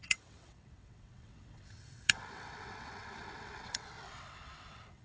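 Butane torch lighter clicking: one sharp click, then a second click about two seconds later that opens a steady jet-flame hiss lasting nearly three seconds, with a lighter click partway through.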